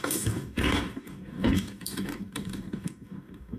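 Knocks and clicks of a hard-shell suitcase being handled, with a loud knock about half a second in, another about one and a half seconds in, and lighter clicks between.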